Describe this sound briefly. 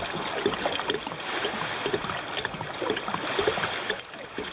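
Kayak paddle strokes, the blades dipping and splashing in lake water in a repeated rhythm.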